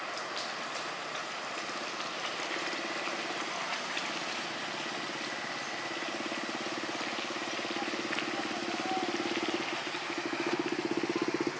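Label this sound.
engine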